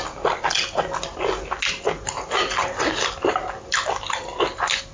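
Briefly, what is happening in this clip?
A person chewing and crunching food close to the microphone, with many short, wet clicks of the mouth.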